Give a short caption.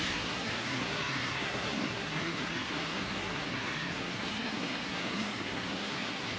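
Heavy rain falling on an umbrella and wet city pavement, a steady hiss, with the swish of cars on the wet street.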